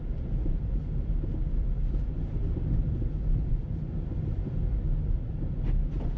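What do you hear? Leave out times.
Steady low rumble of a car driving on a snow-covered road, heard from inside the cabin: engine and tyre noise.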